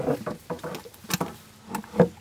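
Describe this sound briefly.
Soft wet squelching and plopping of a big mass of whipped ice cream sliding off a metal tray into a pot of dragon fruit pulp, with irregular light clicks and knocks.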